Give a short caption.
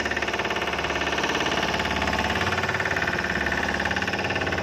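Fishing boat's engine running steadily.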